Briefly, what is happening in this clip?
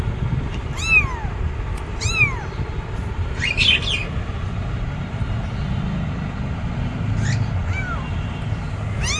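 Newborn kittens mewing.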